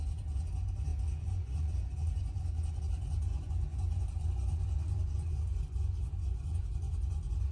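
Cammed 370-cubic-inch LS V8 of a GM truck with dual 3-inch exhaust, cruising at a steady part throttle around 42–45 mph: a loud, even low rumble with a faint engine hum above it, without revving.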